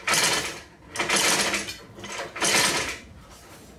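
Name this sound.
chain block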